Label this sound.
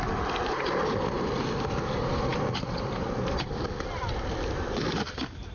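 skateboard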